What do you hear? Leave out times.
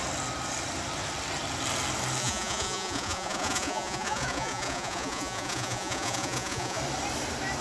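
Diesel engines of several large combines running and revving as they ram each other in a demolition derby, a heavy low rumble that swells and eases, with crowd voices throughout.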